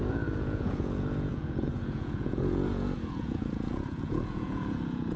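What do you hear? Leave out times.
Dirt bike engine running at low speed as it is ridden across rough ground, the throttle opening and closing so the pitch rises and falls.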